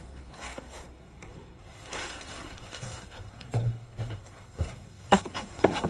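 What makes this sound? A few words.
handling noise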